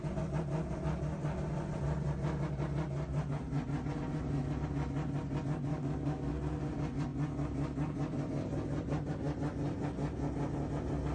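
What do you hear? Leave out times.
Rotary engine of a drift car running with a steady, lumpy rumble, heard from inside the cockpit.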